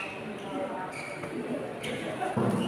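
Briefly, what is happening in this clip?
Spectators chattering in a large indoor sports hall during a badminton rally.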